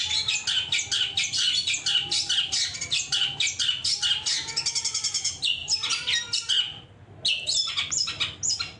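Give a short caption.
Caged long-tailed shrike (cendet) singing loudly and almost without break: a rapid stream of chirps and chatter in which it mimics Eurasian tree sparrow calls.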